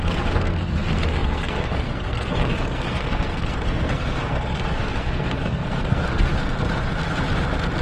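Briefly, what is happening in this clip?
Rain falling steadily on a moving car's roof and windscreen, heard from inside the cabin, with the hiss of tyres on the wet road and a steady low engine hum beneath it.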